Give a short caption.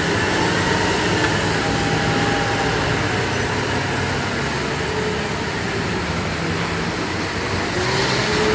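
Volvo heavy truck's diesel engine working under load, its pitch rising and falling as it hauls a long flatbed semi-trailer around a tight hairpin bend.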